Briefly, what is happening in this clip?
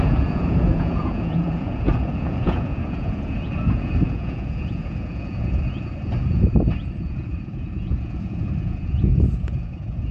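Diesel-hauled train of passenger coaches pulling away, its wheels clicking over the rail joints as it rolls off; the rumble slowly fades.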